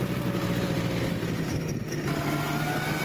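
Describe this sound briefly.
Quad bike engine running while it is ridden over sand, over a steady rushing noise.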